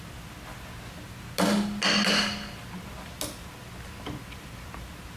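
Three sharp metal clanks with a short ring, then a few faint clicks: a large steel snap ring and snap ring pliers knocking against the steel pump cylinder of a Crown PTH50 hydraulic unit as the ring is worked into its groove to retain the cylinder.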